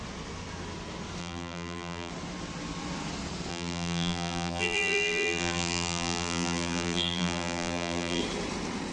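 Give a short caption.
Steady street traffic noise.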